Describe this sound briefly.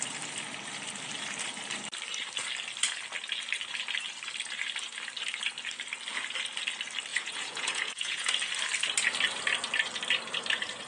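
Battered chicken deep-frying in a wok of hot oil.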